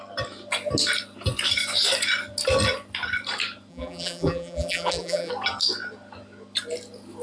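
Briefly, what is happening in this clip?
People eating rice and curry with their hands: wet, sticky smacks and squelches as fingers mix and scoop food on their plates, along with chewing and lip smacking, in a dense irregular run of short sounds over a faint low hum.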